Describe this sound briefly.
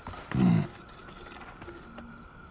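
Sabretooth cat growling and snarling in short, deep bursts.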